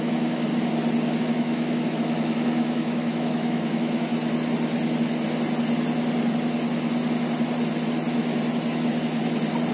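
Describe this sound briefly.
Steady mechanical hum of a running motor, with one strong low tone that does not change.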